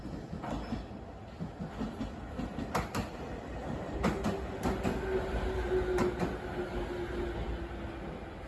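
An electric commuter train running past along the platform: its wheels clack over rail joints in close pairs. From about halfway, a steady tone sinks slightly in pitch for about four seconds as the cars go by.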